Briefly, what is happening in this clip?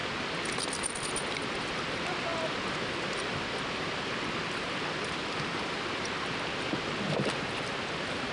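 Steady rush of a shallow, rocky creek.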